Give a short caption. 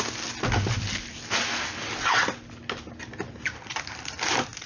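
Foil wrappers of Panini Prizm baseball card packs being torn open and crinkled by hand, in repeated bursts of ripping and crinkling with short pauses between.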